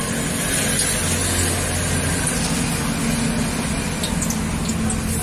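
Steady road traffic noise, with a vehicle engine's low hum swelling through the middle. A few faint light clicks sound over it.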